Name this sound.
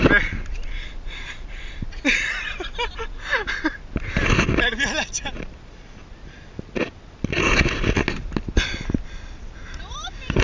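wind, voices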